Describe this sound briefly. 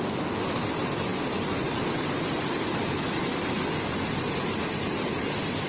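Steady, loud rush of fast-flowing water, like a mountain stream or waterfall heard close up.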